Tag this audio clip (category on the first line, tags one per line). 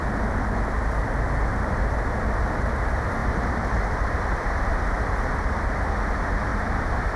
Soundscapes > Nature
meadow
raspberry-pi
soundscape
nature
phenological-recording